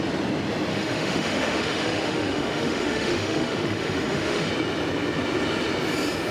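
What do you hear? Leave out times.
Double-stack container train's well cars rolling past: a loud, steady rumble and clatter of steel wheels on rail.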